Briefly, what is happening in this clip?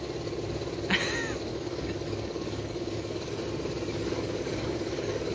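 A steady mechanical drone with a fast, fine flutter and a constant hum, unchanging throughout.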